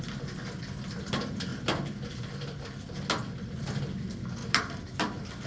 berlin, friedelstraße: backyard window - the city, the country & me: backyard window, snowmelt, water dropping on different window sills
snowmelt, water dropping on different window sills, recorder inside of a double window
the city, the country & me: february 3, 2010